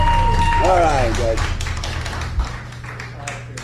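A held note from the band rings out and stops about a second in, a voice briefly calls out, then scattered clapping from a small audience over a steady low amplifier hum.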